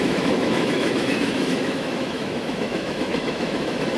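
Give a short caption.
Empty open-top hopper cars of a freight train rolling past, a steady rumble with the wheels clattering over the rail joints.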